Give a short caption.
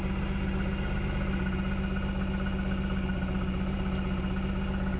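Lotus Esprit's 3.5-litre twin-turbo V8 idling steadily and missing: two cylinders have no spark, so it runs on six.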